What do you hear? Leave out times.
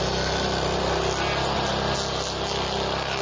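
Homemade stump grinder at work: its 13 hp Honda GX390 single-cylinder engine runs steadily under load while the Blueshark M1 cutter wheel grinds into a hardwood stump, chewing off wood chips.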